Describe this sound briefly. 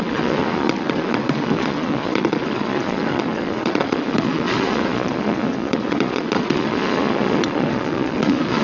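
Fireworks display: aerial shells bursting one after another, many sharp bangs and crackles in quick succession over a steady wash of noise.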